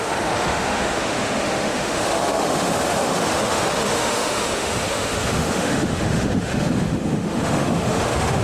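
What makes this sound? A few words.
ocean waves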